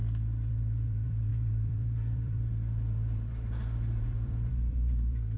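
Young kittens purring close to the microphone: a steady, loud low rumble with a fast pulsing grain.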